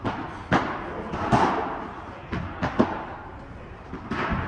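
Padel ball hit by rackets and bouncing during a rally: about seven sharp knocks at irregular intervals, each with a short echo.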